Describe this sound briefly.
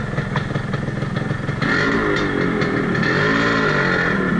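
Freshly rebuilt Yamaha RXZ's two-stroke single-cylinder engine running steadily at idle.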